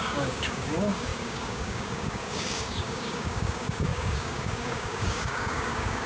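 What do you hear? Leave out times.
Swarm of honeybees buzzing around an open package and hive box. Now and then a single bee passes close.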